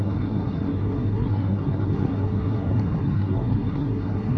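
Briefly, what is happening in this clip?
Cabin noise of a turboprop airliner in flight: a steady, loud drone of engines and propellers with a low hum.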